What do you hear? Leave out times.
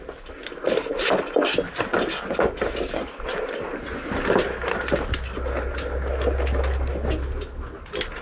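Metal climbing gear, carabiners and rope hardware, clinking and knocking, with scuffs and scrapes against rock, while someone climbs a fixed rope.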